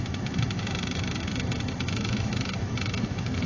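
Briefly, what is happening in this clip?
Bus engine and tyre noise heard from inside the cabin while driving: a steady low rumble with road hiss and no marked changes.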